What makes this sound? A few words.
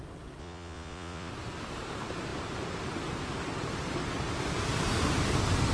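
sea waves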